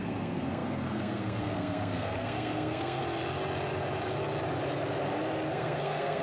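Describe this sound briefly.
Several sprint cars racing on a dirt oval, their V8 engines running hard in a continuous loud drone, the pitch rising and falling as they go on and off the throttle through the turns.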